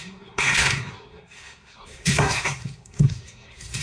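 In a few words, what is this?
knocking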